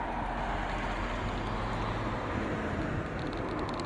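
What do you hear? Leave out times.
A road vehicle passing by.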